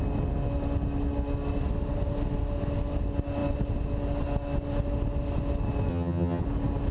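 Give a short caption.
Electric outrunner motor and propeller of a foam RC delta wing running steadily in flight as a steady whine, with heavy wind rush on the wing-mounted camera's microphone.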